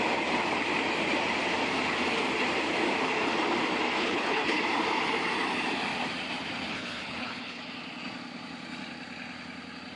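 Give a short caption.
Passenger train hauled by a diesel locomotive approaching, growing steadily louder.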